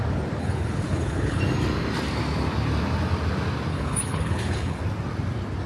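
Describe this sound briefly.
Busy city street ambience: a steady mix of traffic noise from passing vehicles.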